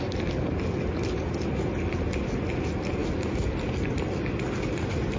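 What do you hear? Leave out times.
Calico cat eating from a bowl.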